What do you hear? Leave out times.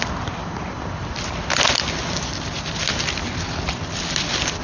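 Young stinging nettle stems snapping as their tops are broken off by a gloved hand, with leaves rustling.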